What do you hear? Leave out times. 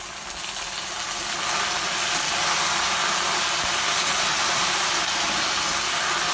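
Black taro stolons sizzling as they stir-fry in oil in a wok. A few light clicks and knocks come first.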